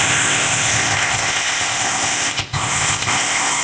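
Wire-feed welder arc tack-welding steel roll-cage tubing, a steady loud noise that breaks off briefly twice, about two and a half and three seconds in.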